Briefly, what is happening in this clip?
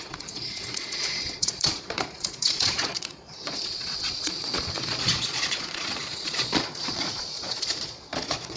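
Cardboard box being opened by hand: flaps scraping and rustling, with irregular clicks and knocks and a few sharper hits.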